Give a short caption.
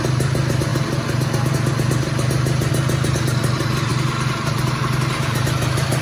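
Freshly rebuilt Kawasaki Ninja 150 two-stroke single-cylinder engine running steadily at idle on its first start-up after assembly.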